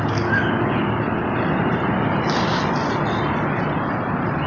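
Steady outdoor background noise with a low even hum, and a brief high rustle about two and a half seconds in.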